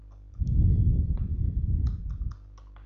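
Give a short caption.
Computer keyboard typing: irregular key clicks as code is typed.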